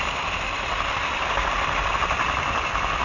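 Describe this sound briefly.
Motorised toy trains running past on their track: a steady whirring and rolling from the engines and coaches that goes on without a break.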